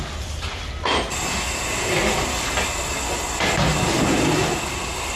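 Two knocks of long metal stirring rods against a large cooking pot, a sharp one about half a second in and a heavier, briefly ringing one about three seconds later, over a steady low rumble.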